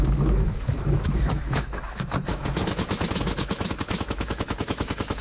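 A paintball marker firing a steady, rapid stream of shots, about ten a second, starting about two seconds in. Before that there is low rumbling movement noise.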